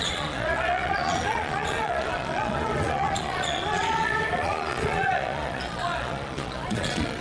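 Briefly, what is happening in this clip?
A basketball bouncing on a hardwood gym floor during live play, echoing in a large gym, with spectators' voices and shouts throughout.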